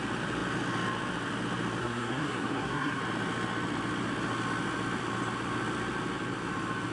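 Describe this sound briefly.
SAME Explorer 90 tractor engine running steadily under load while pulling a five-shank subsoiler through the ground.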